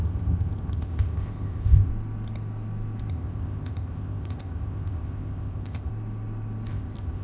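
Scattered, irregular light clicks over a steady low hum, with one low thump about one and a half seconds in.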